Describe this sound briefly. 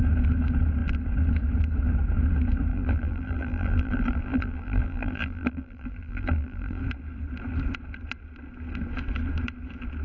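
Wind buffeting and rumbling on a bike-mounted action camera's microphone while riding a cyclocross course over rough, muddy grass, with frequent sharp knocks and rattles from the bike jolting over the ground.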